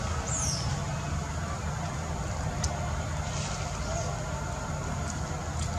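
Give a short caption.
Outdoor background: a steady low rumble.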